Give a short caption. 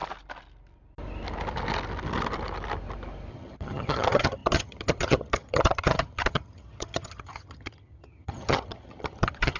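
Hollow plastic toy trucks cracking and snapping under a slowly rolling car tyre, recorded close at ground level: clusters of sharp cracks as each toy gives way.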